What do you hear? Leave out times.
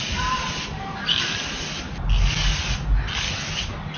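Aerosol spray paint can hissing in about nine short bursts with brief pauses between them, as paint is sprayed onto hubcaps stroke by stroke.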